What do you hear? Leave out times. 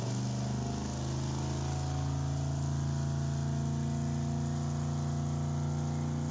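Twin-turbo 438 cubic-inch billet LS small-block V8 of a Corvette C6 Z06 drag car running on a hub dyno.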